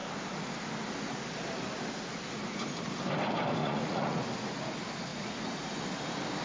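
City street noise: a steady traffic rumble and hiss, with a louder surge about three and a half seconds in, like a vehicle passing close by.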